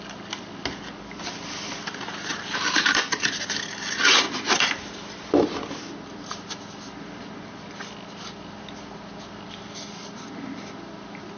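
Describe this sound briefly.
A small cardboard box being handled and opened.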